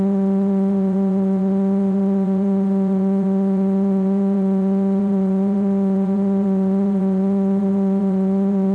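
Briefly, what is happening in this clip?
Steady, unchanging electrical buzz with a stack of overtones: hum on the audio line of a videotape transfer while the player shows its blue no-signal screen.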